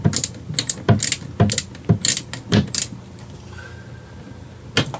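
Irregular metallic clicks and clinks of a socket wrench working loose the negative terminal of a boat's battery bank, in quick succession for about three seconds, then a pause and one more click near the end.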